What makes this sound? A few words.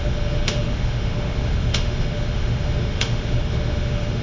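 clicking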